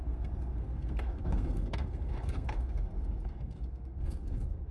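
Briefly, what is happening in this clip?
Low rumble of a car heard from inside the cabin.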